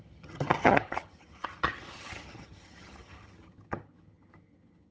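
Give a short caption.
Stiff metallic wallpaper sample sheets handled by hand: light rustling.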